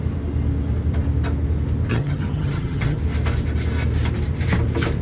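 A kitten pawing, clawing and tugging at a rope: a run of quick scratchy rasps and clicks starting about half a second in and thickest over the second half, over a steady low background rumble.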